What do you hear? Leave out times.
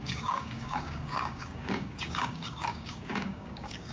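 Hard ice cubes being bitten and crunched between the teeth.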